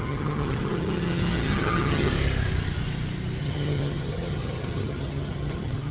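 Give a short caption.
A motor scooter passing close by.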